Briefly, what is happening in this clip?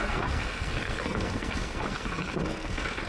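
Wind buffeting the microphone while a mountain bike rolls fast over loose rocks and gravel, its tyres crunching and the bike rattling over the stones.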